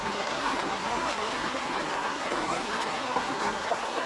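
A shallow, rocky trout stream running over a riffle: a steady rush of flowing water with a few small gurgles.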